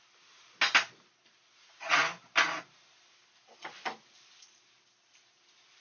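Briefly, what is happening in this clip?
Dishes and cutlery being handled: a series of separate clinks and clatters.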